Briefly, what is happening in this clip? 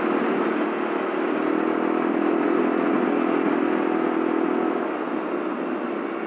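Yamaha Mio Soul scooter's single-cylinder engine running steadily at cruising speed.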